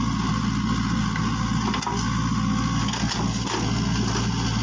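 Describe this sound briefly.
A steady engine idling hum, with a few brief knocks and scrapes from a plastic toy excavator being moved over dirt.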